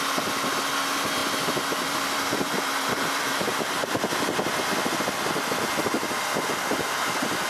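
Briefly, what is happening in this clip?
Steady vehicle engine drone at freeway cruising speed, holding a nearly constant pitch, under a broad hiss of wind and tyres on a wet road.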